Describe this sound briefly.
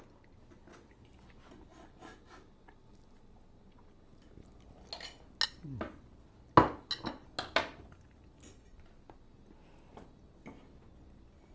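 Cutlery clinking and knocking: a knife and fork cutting meatloaf on a wooden cutting board and tapping a plate as a slice is served. The clinks are scattered.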